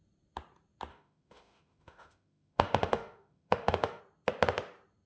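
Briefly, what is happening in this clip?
Cardboard box handled and turned in the hands, with scattered clicks and soft rubbing of fingers on the cardboard.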